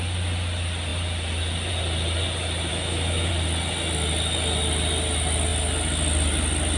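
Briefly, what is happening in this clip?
Loaded heavy truck's diesel engine pulling slowly up a steep grade under load, a deep steady drone growing louder as it passes close.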